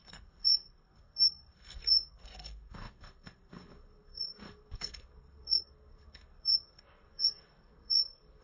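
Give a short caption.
Female Daurian redstart calling.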